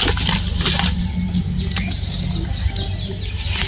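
A large carp being shifted on a cast net in the grass, with a few short rustles and knocks in the first half second, then faint high bird chirps over a low background hum.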